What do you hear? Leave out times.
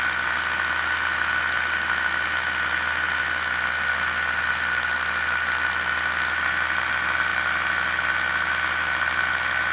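Challenger II ultralight's pusher engine running steadily in flight, with a steady high whine and wind rushing over the microphone.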